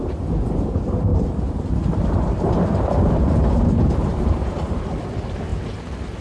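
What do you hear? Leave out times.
Low rolling thunder over steady rain.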